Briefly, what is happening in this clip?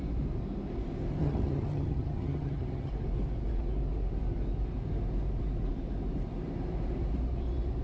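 A Jeep's engine and road noise heard from inside the cab while driving: a steady, muffled low rumble with no distinct events.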